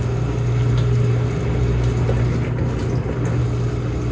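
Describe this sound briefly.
Cats licking pumpkin off a plastic spoon: small wet licking sounds over a steady low hum, with a few soft low thumps.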